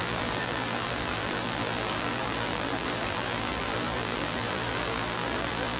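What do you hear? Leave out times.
Steady, even hiss like running water.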